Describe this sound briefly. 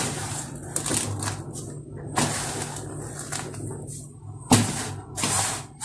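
Metal spoon scooping and stirring dry rolled oats in a metal baking tray.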